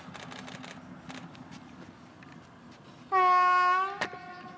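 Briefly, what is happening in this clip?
Uerdinger diesel railbus running past, its wheels clicking over rail joints.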